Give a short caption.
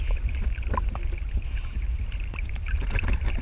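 Water washing against a small electric spearfishing float and wind buffeting the camera microphone as the float moves across the water: a steady deep rumble.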